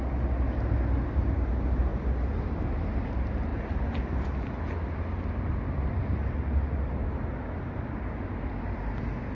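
Steady low rumble and hiss of road traffic, with no single event standing out.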